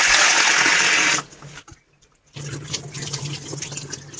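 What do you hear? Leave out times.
Tap water pouring into a stainless-steel bowl of chopped food as it is rinsed by hand.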